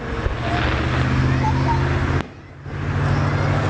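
Fireworks: two sharp bangs of aerial shells bursting, about a second and a half apart, the second the louder, with the sound dropping out briefly after each. Under them runs a steady low hum like an idling vehicle engine.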